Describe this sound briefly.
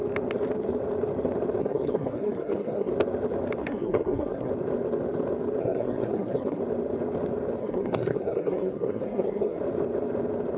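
Steady rush of wind and road vibration picked up by a camera mounted on a road bicycle riding along a lane, with occasional sharp knocks as it jolts over bumps in the surface.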